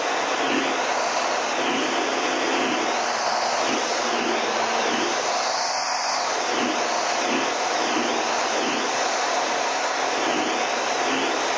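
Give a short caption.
Cockpit noise inside a CT-114 Tutor jet in formation flight: a loud, steady rush of turbojet engine and airflow noise with a slow wavering in its tone.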